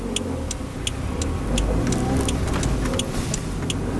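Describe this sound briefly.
Toyota AE111 Corolla Levin heard from inside the cabin: engine and road noise fade as the car slows and sits idling quietly.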